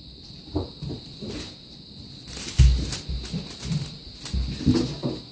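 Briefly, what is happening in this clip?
Russian Blue kittens scuffling over a feather wand toy.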